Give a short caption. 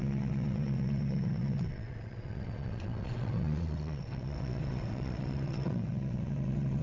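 1977 Peterbilt 359's diesel engine heard from inside the cab, running steadily under load.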